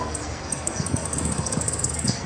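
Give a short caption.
Caged jilguero finch singing.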